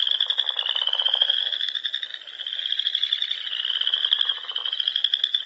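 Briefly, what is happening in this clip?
Frogs calling in chorus.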